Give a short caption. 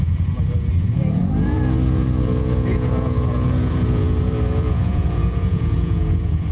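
Side-by-side UTV engine running steadily from inside the cab, revving up and easing back down several times.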